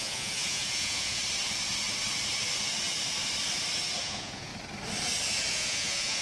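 A steady, loud hiss that fades briefly about four and a half seconds in and comes back, with a forklift's engine running faintly beneath it as the truck drives.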